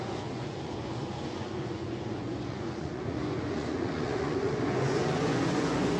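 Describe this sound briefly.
A field of open-wheel dirt-track race cars racing under green, their engines running hard together.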